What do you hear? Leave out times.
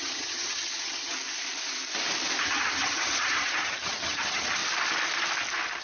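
Stretches of steady rushing water, a tap running into a kitchen sink and liquid being poured into a plastic-lined bucket, broken by short pauses.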